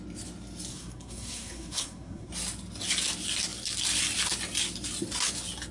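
Rustling and crinkling of artificial flower stems and leaves being handled and worked into a grapevine wreath, heaviest about halfway through, with a few sharp clicks.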